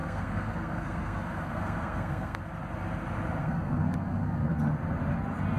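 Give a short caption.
Scania DC09 five-cylinder diesel engine of a Scania K280UB city bus pulling uphill, heard from inside the passenger cabin.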